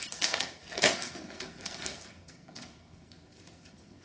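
Foil Pokémon booster pack being torn and crinkled open, a flurry of crisp rustles over the first two seconds, then only faint scattered rustles.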